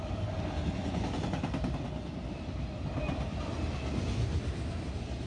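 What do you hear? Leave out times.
Norfolk Southern freight train of autorack cars rolling past at speed, a steady rumble of wheels on the rails with a thin steady tone above it.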